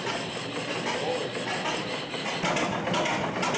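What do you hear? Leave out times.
Vintage multi-cylinder stationary gas engine with large flywheels being started.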